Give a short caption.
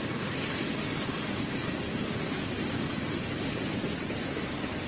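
A long mixed freight train's cars passing, steel wheels rolling steadily on the rails.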